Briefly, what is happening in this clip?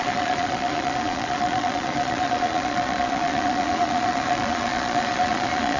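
CPVC pipe extrusion line with a 65/132 twin-screw extruder running: a steady machine hum with one high constant whine over a lower tone, with a slight regular pulse.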